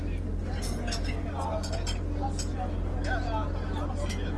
hupperdange, street festival, dishes
Washing and preparing of dishes during a local street festival.
Hupperdange, Straßenfest, Geschirr
Waschen und Vorbereiten von Geschirr während eines regionalen Straßenfestes.
Aufgenommen von Pierre Obertin währen eines Stadtfestes im Juni 2011.
Hupperdange, fête de rue, vaisselle
Lavage et préparation de vaisselle pendant une fête de rue régionale.
Enregistré par Pierre Obertin en mai 2011 au cours d’une fête en ville en juin 2011.
Project - Klangraum Our - topographic field recordings, sound objects and social ambiences